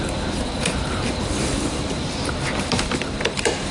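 A handful of short, sharp clicks and taps from plastic car-door trim pieces being handled and fitted by hand, over a steady low hiss of room tone.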